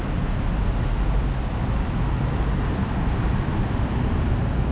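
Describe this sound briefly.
Road traffic on a busy city street: a steady low rumble of car and motorcycle engines and tyres.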